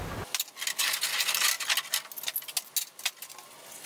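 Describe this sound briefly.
Lengths of bent thin metal tubing clinking, rattling and scraping against each other and the floor as they are handled: an irregular run of light metallic clicks and scrapes.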